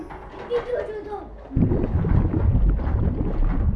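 Plastic wheels of a child's ride-on elephant toy rolling over a wooden floor, a low rumble that sets in suddenly about two seconds in.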